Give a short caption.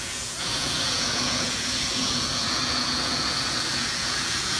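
Fire hoses spraying water onto a burning boat.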